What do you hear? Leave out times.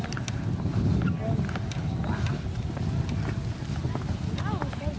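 Indistinct voices of people talking at a distance over a steady low rumble, with footsteps and a few sharp clicks.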